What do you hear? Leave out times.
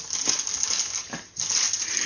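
Plastic packaging bag crinkling and rustling as it is handled and opened, in irregular bursts with two brief pauses.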